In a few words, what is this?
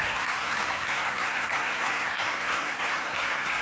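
applause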